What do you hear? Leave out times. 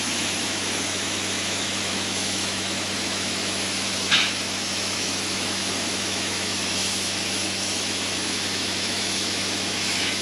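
Steady machine noise, a low hum with a hiss over it, broken by two sharp knocks.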